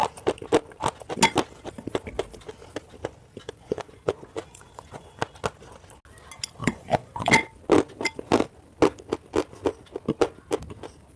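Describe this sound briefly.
White chalk being bitten and chewed close to the microphone.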